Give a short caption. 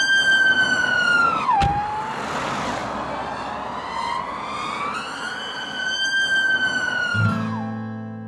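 Emergency-vehicle siren in a slow wail: a tone that climbs, holds.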